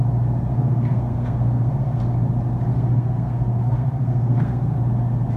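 Steady low mechanical hum, with a few faint clicks of a knife working the tenderloin out of a pork loin.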